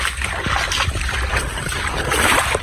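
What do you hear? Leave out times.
Hands scooping and flinging mud and water in a shallow, muddy ditch, with irregular sloshing splashes, while searching the mud for fish.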